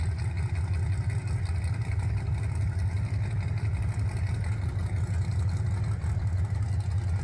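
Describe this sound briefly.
Race-prepped pickup engine idling with a steady low rumble.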